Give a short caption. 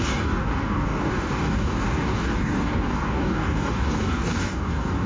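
Slow-rolling freight train of highway trailers on flatcars passing.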